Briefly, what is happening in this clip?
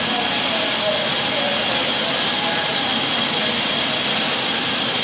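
Steady hiss of a robotic spray-paint booth, with air flowing and paint atomisers spraying a car body shell. A faint constant high tone runs under it.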